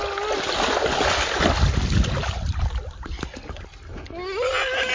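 Water splashing and sloshing as a large fish thrashes in shallow muddy water while being held by hand. A voice calls out briefly at the start and again from about four seconds in.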